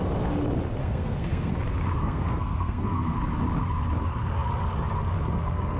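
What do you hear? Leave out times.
Ford Crown Victoria race car's V8 engine running hard at racing speed on a dirt oval, heard loud and steady from inside the stripped, caged cockpit, with wind and tyre noise mixed in.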